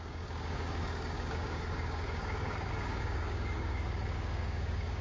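Massey Ferguson 240 tractor's three-cylinder diesel engine running steadily at low revs as the tractor creeps forward under way, getting louder about half a second in.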